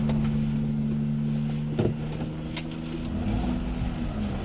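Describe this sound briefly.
Japanese mini truck's small engine running steadily at low speed, heard from inside the cab.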